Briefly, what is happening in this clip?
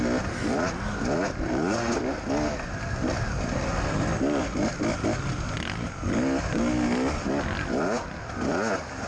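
Beta 250RR two-stroke enduro motorcycle engine revving hard and dropping back again and again as the rider accelerates, shifts and rolls off along a dirt track.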